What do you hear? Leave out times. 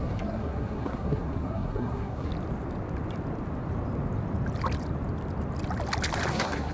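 Water splashing as a small bonefish thrashes at the surface beside a wading angler and is scooped into a landing net.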